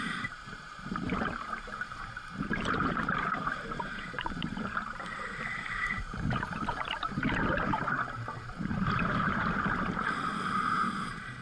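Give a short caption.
Scuba diver's regulator breathing underwater.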